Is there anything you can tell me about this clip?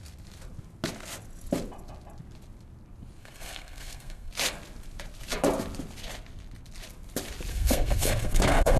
FX Footsteps Metal 02
foley, foot, footsteps, shoe, step